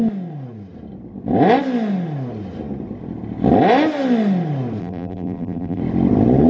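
Yamaha FZS1000's inline-four engine revving through a Lextek SP8C aftermarket silencer: three sharp blips, each rising quickly and falling back toward idle. Near the end a slower climb rises to a held higher rev.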